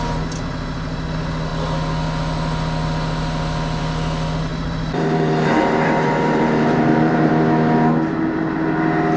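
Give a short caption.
Engine of a truck-mounted crane running steadily while it lifts a crawler tractor and lowers it onto a truck. Its pitch and loudness jump several times where the footage is cut together.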